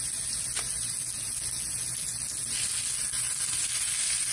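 Chicken breasts searing in hot olive oil in a cast-iron skillet over medium-high heat: a steady sizzle with a few small crackles of spattering oil.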